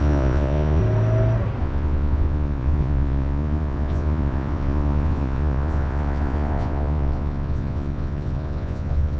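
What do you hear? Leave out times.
City street traffic.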